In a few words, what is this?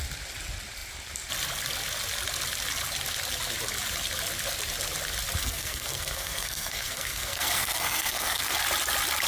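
fountain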